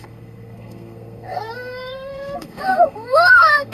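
A high-pitched whining cry: one long note, rising and then held for about a second, then two shorter whines that rise and fall in pitch.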